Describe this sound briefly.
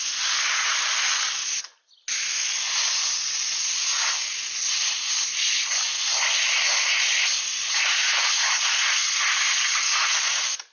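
High-pressure washer jet hissing steadily as it blasts a salami on concrete, the hiss flickering as the spray breaks up against the meat.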